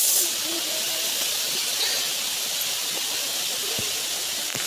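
Steady rushing hiss of a mountain stream, with a brief louder rush of noise at the start and a couple of sharp knocks near the end.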